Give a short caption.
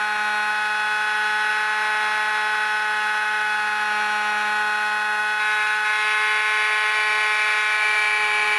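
Dremel-like high-speed spindle whining steadily as its thread-milling cutter cuts a 1 mm pitch thread into a 20 mm brass workpiece on a lathe.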